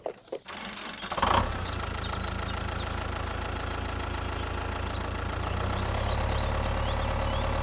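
Tractor engine starting with a short burst about one and a half seconds in, then running steadily at idle with a low rumble that grows a little louder near the end. Birds chirp faintly over it, and a few sharp clicks come before the engine starts.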